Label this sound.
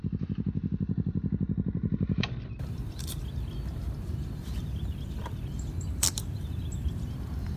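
motorcycle engine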